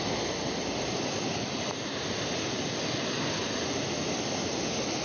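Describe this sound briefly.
Waterfall rushing steadily at close range, a loud and even roar of falling water.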